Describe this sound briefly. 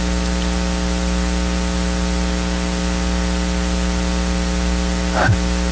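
Steady electrical mains hum with a buzz of evenly spaced overtones in the sound system, during a pause in speech.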